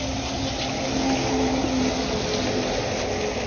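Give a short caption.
Jet of water from a hose spraying and splashing against a pickup truck's steel poultry cages and body: a steady hiss of water.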